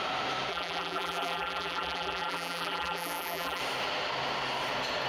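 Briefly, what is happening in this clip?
Washington Metro 7000-series subway train accelerating away from the platform: steady wheel and running noise with a traction-motor whine that slowly rises in pitch as it gathers speed.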